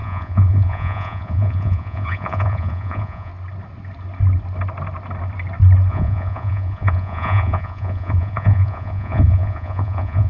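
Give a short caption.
Water rushing and slapping along the hull of a Lightning-class sailboat under sail, with a gusty low rumble of wind on the microphone.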